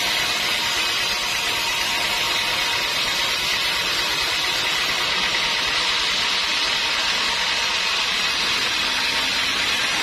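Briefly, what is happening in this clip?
Log band sawmill running: an even, unchanging machine noise with a faint steady whine.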